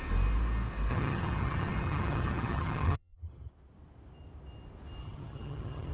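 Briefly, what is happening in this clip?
Steady hangar noise from machinery and ventilation.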